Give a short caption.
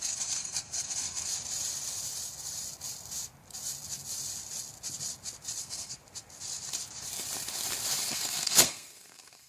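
Strobing fountain firework (an unbranded 'Strobing Pulsar') burning with a steady hiss and a rapid crackle of small strobe pops.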